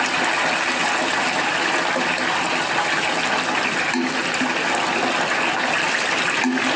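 Battered chicken pieces deep-frying in a fryer of hot oil, sizzling with a steady, loud, bubbling hiss.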